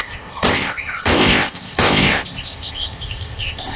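Three short, loud bursts of noise about two-thirds of a second apart, each dying away quickly, over birds chirping in the background.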